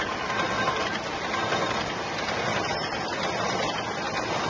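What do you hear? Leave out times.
Gear hobbing machine running steadily, its rotating hob cutting teeth into a large gear wheel, with a constant wash of cutting oil pouring and splashing over the work.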